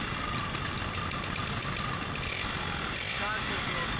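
Trials motorcycle engine idling quietly, with a person's voice calling out about three seconds in.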